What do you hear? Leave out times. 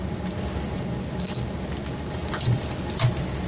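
Close-up crackling and tearing of a lime's peel as it is cut with a nail clipper and pulled away from the flesh, with a scatter of sharp clicks and snaps.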